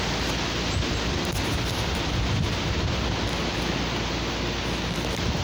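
Steady outdoor background noise, a soft even hiss like breeze and rustling leaves, with a few faint clicks.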